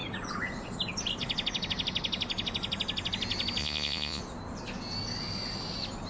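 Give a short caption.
Several small birds chirping and singing together.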